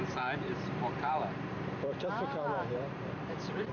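People talking in conversation over a steady low hum.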